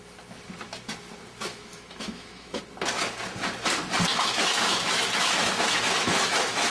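Plastic bag crinkling and rustling in the hands: a dense crackle that starts about a third of the way in and stays loud, after a few faint ticks.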